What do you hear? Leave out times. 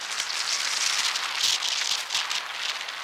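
Wind rush and rattle on a moving camera's microphone during a ride, played sped up, so it comes out as a loud hissing crackle that swells and dips, with many small clicks through it.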